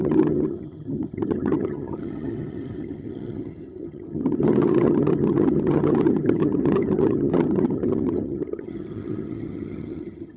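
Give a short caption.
Scuba diver breathing through a regulator, heard close.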